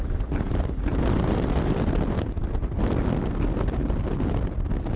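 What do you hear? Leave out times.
Wind blast and track noise of a B&M dive coaster train running through its course, heard from a camera mounted on the train.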